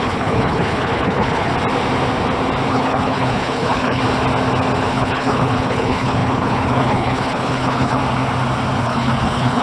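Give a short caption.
Claas Lexion combine harvesters at work in a grain crop: a steady drone of the engine and threshing gear, with a few steady engine tones.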